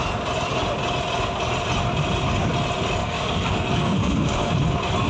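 Mitsubishi Fuso truck's diesel engine idling steadily.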